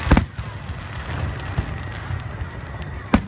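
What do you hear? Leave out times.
Aerial fireworks shells bursting overhead in a display, about twenty sharp bangs at irregular intervals, some in quick clusters, over a continuous rush of noise.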